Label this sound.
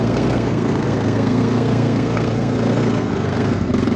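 ATV engine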